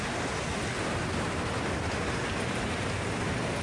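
Steady rain falling on the street and surroundings, an even hiss with no let-up.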